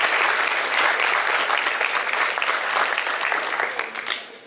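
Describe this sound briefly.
Audience applauding.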